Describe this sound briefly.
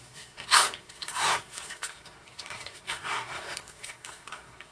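Cellophane film seal being peeled off a plastic tofu tub, crinkling and tearing in about four short pulls.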